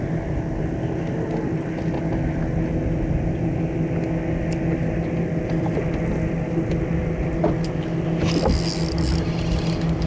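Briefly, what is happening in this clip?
Bow-mounted electric trolling motor humming steadily over a low wash of water and wind noise, with a few short knocks on the boat.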